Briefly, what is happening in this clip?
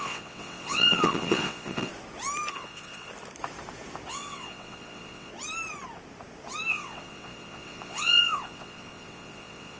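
Very young kitten mewing repeatedly.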